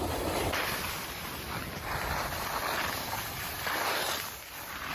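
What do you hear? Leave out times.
Wind rushing over a phone's microphone while skiing downhill.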